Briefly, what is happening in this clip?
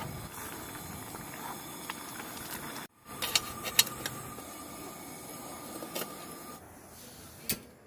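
Water sloshing as rice is stirred with a wooden spoon in an aluminium mess tin.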